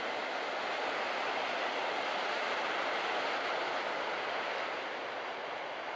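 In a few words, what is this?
ocean waves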